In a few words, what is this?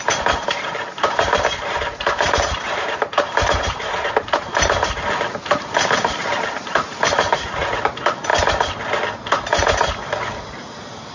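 outboard motor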